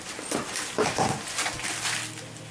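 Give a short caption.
Scissors snipping and cellophane wrap crinkling as a plastic-wrapped cardboard box is cut open, in scattered sharp clicks and rustles.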